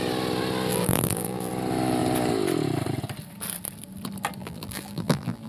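Backpack brush cutter's small petrol engine running steadily, with a brief louder burst just before a second in. About two seconds in its pitch falls as it winds down and stops, leaving a few scattered clicks and rustles.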